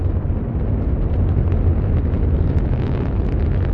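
Distant roar of the Antares rocket: a deep, continuous rumble with crackling that grows denser about a second in.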